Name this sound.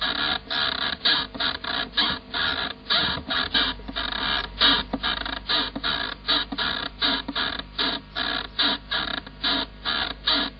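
clicks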